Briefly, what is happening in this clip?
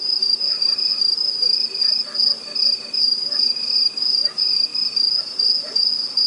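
Crickets chirping: one high, steady trill.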